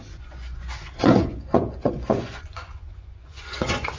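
Hand tools knocking and clicking against metal parts in a car's engine bay: a few separate sharp knocks, the loudest about a second in.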